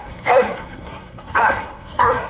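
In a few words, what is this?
dog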